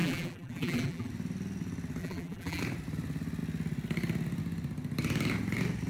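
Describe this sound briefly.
Small motorcycle engine running with repeated bursts of throttle, the revs rising and falling several times as the bike is ridden on its back wheel in a wheelie.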